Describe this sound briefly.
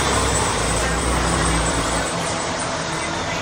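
Steady low rumble of motor vehicles, with indistinct voices over it.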